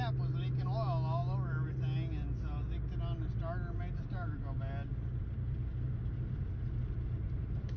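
Chevy Malibu under way, with engine hum and road rumble heard from inside the cabin. A strong low drone drops away about two seconds in, leaving a steadier rumble.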